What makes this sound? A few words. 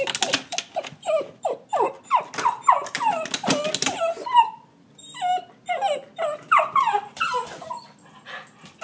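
dog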